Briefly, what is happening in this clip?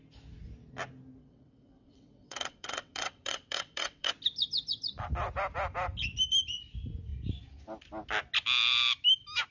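Javan myna (jalak kebo) singing.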